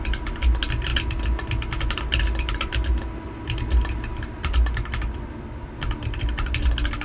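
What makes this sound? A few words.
mechanical keyboard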